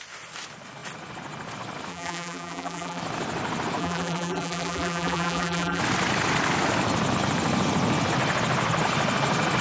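Helicopter rotors and engine, growing louder over the first five seconds, then steady.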